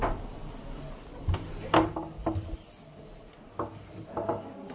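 Irregular knocks and clatter, a handful of sharp taps spaced unevenly, the loudest about two seconds in.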